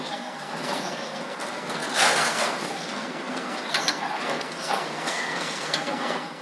Hastings Old Town, East Sussex, UK - Fun park Coastal Currents 2011
I walked around the fun park in Hastings' Stade area from the boating lake to the Lifeboat station. Sound gathering for a live audio collage piece at the end of the festival.